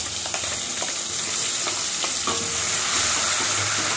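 Onion, ginger and garlic paste frying in hot oil with cumin seeds in a steel kadhai, sizzling steadily, while a steel spoon stirring it clicks and scrapes against the pan now and then.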